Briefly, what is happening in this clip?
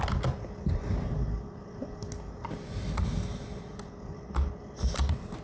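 Typing on a computer keyboard: several short runs of keystrokes with pauses between them.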